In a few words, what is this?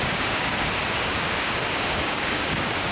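bird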